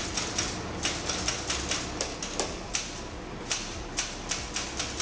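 Typewriter keys clacking as someone types, sharp uneven strikes about three or four a second.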